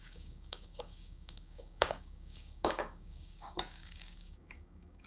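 Plastic makgeolli bottle handled and its screw cap twisted open: a scattering of short, sharp plastic clicks and crinkles.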